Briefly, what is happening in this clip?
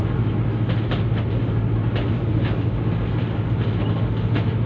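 Diesel locomotive running steadily along the track, heard from aboard the locomotive: a constant low engine drone with wheels clicking over rail joints.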